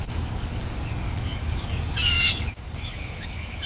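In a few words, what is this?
songbird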